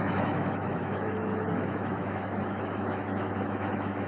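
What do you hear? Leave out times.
CNC plasma cutting machine humming steadily.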